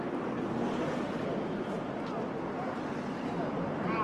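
Steady busy-street noise: road traffic running alongside a crowded sidewalk, with faint voices of passers-by.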